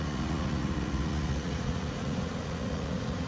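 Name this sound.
garden tractor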